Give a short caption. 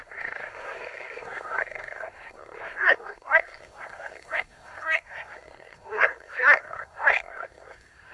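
A chorus of frogs croaking: many short calls overlapping in a dense, irregular stream.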